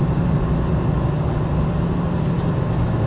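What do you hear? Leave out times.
Inside the cabin of a KiHa 261 series diesel express train under way: a steady low diesel engine drone mixed with running noise.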